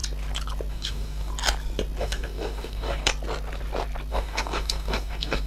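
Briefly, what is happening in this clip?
Close-miked eating of snail curry: steady chewing and biting with many short clicks and crunches.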